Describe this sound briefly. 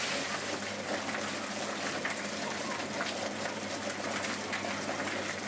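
Drum-type chicken plucking machine running: its motor hums steadily under a continuous rushing, splashing wash as the wet carcasses tumble against the spinning rubber plucking fingers.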